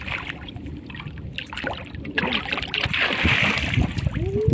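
A hooked fish thrashing and splashing at the water surface as it is gaffed and hauled out, the splashing heaviest about three seconds in.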